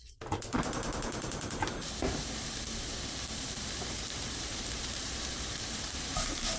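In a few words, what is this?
frying rice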